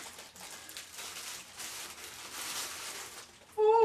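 Clear plastic packaging crinkling and rustling as it is handled, a steady crackle; a voice starts loudly near the end.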